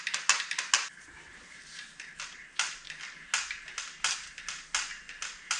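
Hand lever grease gun being pumped on a mower's front caster-wheel grease fitting: an irregular run of sharp clicks, a few a second, from the working handle. The gun is running out of grease.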